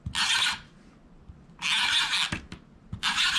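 A handheld tape runner laying a strip of double-sided adhesive along the back of a paper mat. Three short strokes with near-quiet gaps between them; the middle stroke is the longest.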